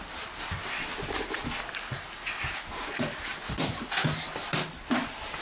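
A crawling baby's hands slapping on a wood-laminate floor: a few irregular sharp knocks about half a second apart from about three seconds in, after soft rustling as he crawls off the carpet.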